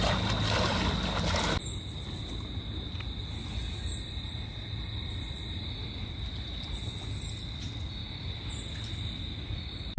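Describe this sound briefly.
Outdoor summer ambience with a steady high-pitched insect drone.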